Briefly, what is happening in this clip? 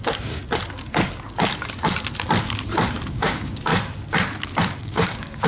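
A small hatchet striking a board stood on end and splitting it.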